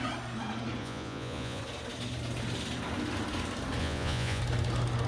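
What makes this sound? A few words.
garage door opener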